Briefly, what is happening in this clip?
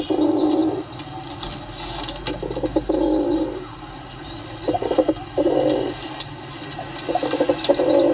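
Pigeons cooing.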